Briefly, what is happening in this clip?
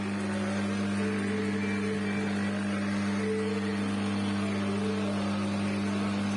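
Electric groundnut roaster running: a steady motor hum under the uneven rattle of roasted peanuts tumbling over stainless steel trays and chutes.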